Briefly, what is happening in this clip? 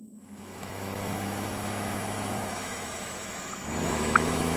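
A motor vehicle engine runs and drives off.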